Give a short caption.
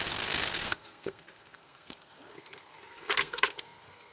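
Hand sanding of a steel nakiri knife blade with sandpaper.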